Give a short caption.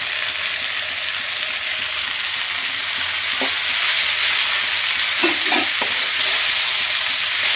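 Basmati rice and vegetables sizzling in a hot metal kadai while being stir-fried, with a steady frying hiss.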